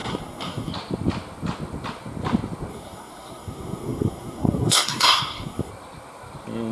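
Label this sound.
air rifle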